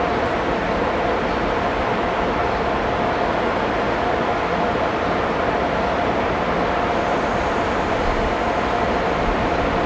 Zhongzhou Station - Waiting
in the Platform, Station broadcast messages, Train traveling through, Construction noise, Sony ECM-MS907, Sony Hi-MD MZ-RH1
台南市 (Tainan City), 中華民國, 29 March 2012